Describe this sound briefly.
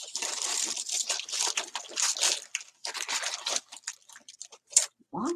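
Clear plastic bags of small craft embellishments crinkling as they are handled and rummaged through, in irregular bursts with short pauses.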